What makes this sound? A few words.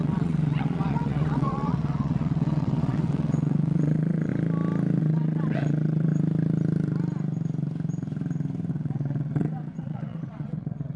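vehicle engine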